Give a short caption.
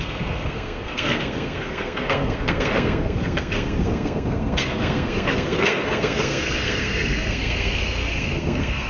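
Large coach buses driving past at close range: steady heavy engine and tyre noise broken by many sharp knocks and clanks.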